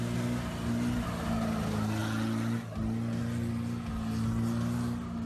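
Small off-road 4x4's engine running at high, steady revs as it climbs a dirt trail. It swells louder, with a rush of tyre and engine noise, as it passes close about two seconds in. The sound cuts off abruptly just before the end.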